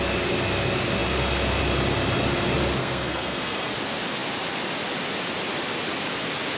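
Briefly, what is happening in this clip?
Thi Lo Su waterfall: water pouring over the cliff edge in a loud, steady rush of falling water.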